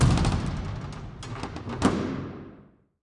Sound effects > Other
Closing large metal door-002
bunker, clang, closing, door, echoing, fortress, gate, heavy, industrial, large, metal, resonant, scraping, sealing, secure, slam, thud, vault